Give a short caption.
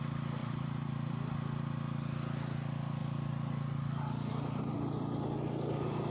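Small engine-driven water pump running steadily, with a constant low drone, as the pool is pumped out.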